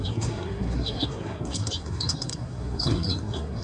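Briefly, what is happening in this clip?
Baby chicks peeping: many short, high, downward-slurred peeps in quick clusters of two or three, over a steady low background rumble.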